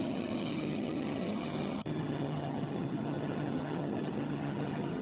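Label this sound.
train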